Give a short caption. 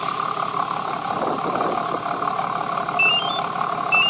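Toyota Land Cruiser HDJ81's 1HD-T 4.2-litre turbo-diesel straight six with a 2.5-inch straight-pipe exhaust, remote-started.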